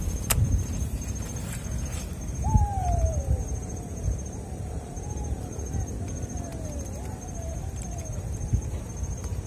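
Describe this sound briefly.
An insect chirring in fast, even pulses at a high pitch over a low rumble of wind on the microphone.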